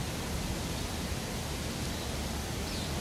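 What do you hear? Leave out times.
Steady outdoor background noise with a low rumble, and a few faint high chirps now and then.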